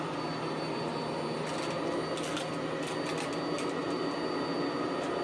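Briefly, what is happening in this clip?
Sanitaire SC679J commercial upright vacuum cleaner running steadily over carpet, its motor giving a high whine as it picks up clumps of lint and debris.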